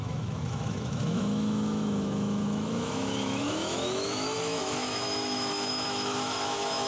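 Turbocharged Chevrolet Silverado drag truck's engine revved up in steps and held at high rpm through a burnout, with a turbo whine that rises and then holds steady over the hiss of a spinning rear tyre. The sound cuts off suddenly near the end.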